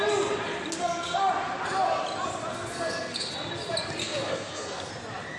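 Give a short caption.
Basketball game in a large, echoing gym: the ball dribbling on the hardwood court amid spectators' and players' voices.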